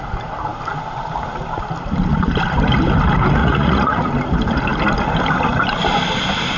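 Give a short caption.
Scuba regulator breathing heard underwater.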